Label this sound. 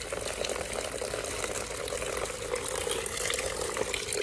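water tap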